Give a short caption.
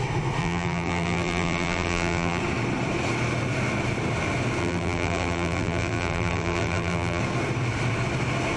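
Aircraft turbine engines running on a carrier flight deck: a steady, loud rush with a high whine that slides slowly in pitch.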